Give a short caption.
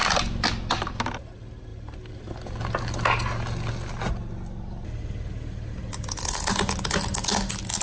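Car tyre rolling over and crushing crunchy items.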